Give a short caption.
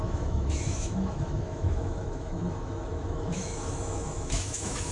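Metro-North M7 electric multiple-unit railcar running, its steady rumble heard from inside the car's restroom.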